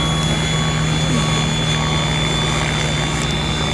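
Radio-controlled aerobatic model helicopter in flight, its rotors and motor giving a steady drone with a thin high whine held on one pitch.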